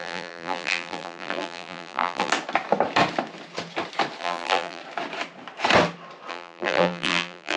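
Accessory packaging being opened and handled by hand: irregular crinkling and clicking, with a few sharper snaps near the end.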